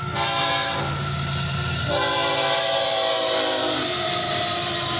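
Freight locomotive's air horn sounding a sustained chord that shifts to a new set of notes about two seconds in and mostly stops near four seconds, over the loud rumble of the passing Florida East Coast train.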